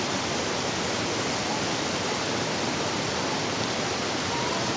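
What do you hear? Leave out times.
Rushing white water of a shallow, rocky river rapid, a loud steady hiss with no rhythm.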